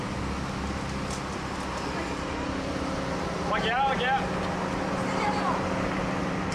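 Steady hum of road traffic and running car engines, with brief talking about three to four seconds in.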